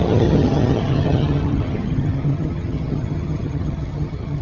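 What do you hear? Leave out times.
Wind rumbling on the microphone.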